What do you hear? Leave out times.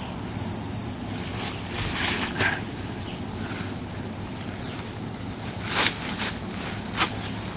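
Insects droning in one steady high tone, with scattered rustles and snaps of footsteps through forest undergrowth.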